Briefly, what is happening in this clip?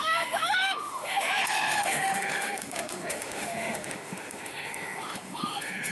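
Several voices of players and sideline teammates shouting calls across an open field, overlapping.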